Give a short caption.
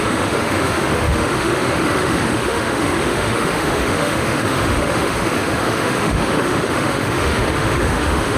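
River rapids rushing steadily over and between boulders, white water churning in a small chute.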